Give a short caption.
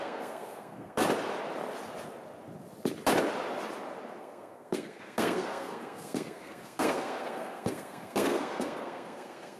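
Lesli Turbo Tvist compound fireworks cake firing shot after shot.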